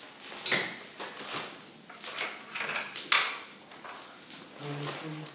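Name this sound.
angle grinder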